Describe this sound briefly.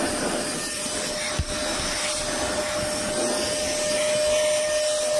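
Milunho 9500Pa cordless handheld car vacuum running with a steady motor whine and suction hiss as it works over fabric car seats.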